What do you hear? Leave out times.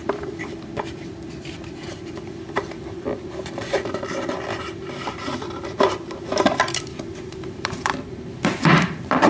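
Hands handling a homemade wooden mouse-trap box and its clear plastic cover: scattered small clicks and scrapes.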